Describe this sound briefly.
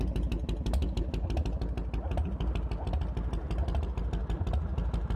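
Harley-Davidson 80-inch (1340 cc) Evolution V-twin with an S&S carburetor and straight exhaust, running at idle with a thump and a lope.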